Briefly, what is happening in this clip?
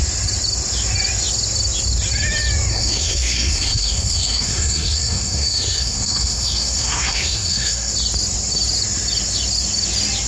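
Steady high chorus of crickets and other insects, with many short repeated chirps.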